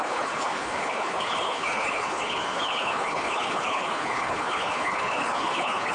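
Outdoor nature ambience: a steady even hiss with a bird's short chirps repeating from about half a second in. It cuts off suddenly near the end.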